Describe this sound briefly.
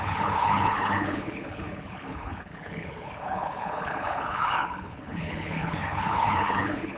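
Intercity coach buses accelerating hard as they pull away and pass through traffic, their engines swelling and easing among car and motorbike traffic.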